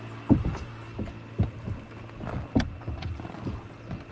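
Wooden dugout canoe (pipante) moving under human power: irregular hollow knocks of a pole or paddle against the hull, about once a second, with water lapping along the boat. A faint steady hum runs underneath.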